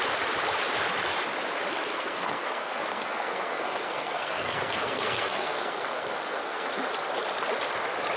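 River water running steadily over a shallow, rocky riffle, with a few small splashes or knocks about halfway through and near the end.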